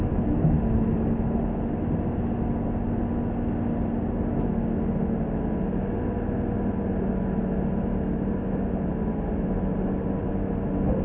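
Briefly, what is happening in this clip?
Komatsu PC200-6 excavator's six-cylinder diesel engine running steadily under hydraulic load while it works its boom and bucket. The engine note shifts slightly in pitch now and then.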